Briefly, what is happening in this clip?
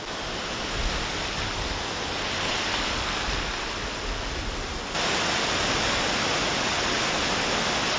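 Steady rushing of fast-running flood water from a rain-swollen stream, jumping in level at each cut.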